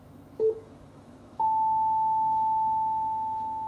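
NHK radio hourly time signal played through a vacuum-tube radio's speaker: two short, lower pips a second apart, then a long, higher pip held for about two and a half seconds and fading out, marking the top of the hour.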